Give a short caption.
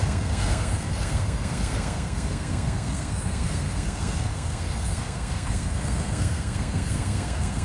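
Freight train cars rolling past at close range: a steady low rumble of steel wheels on rail, with scattered clicks and clatter from the wheels and couplers.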